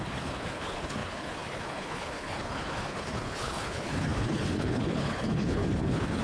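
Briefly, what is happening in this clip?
City road traffic noise, with low rumbling surges through the first two-thirds.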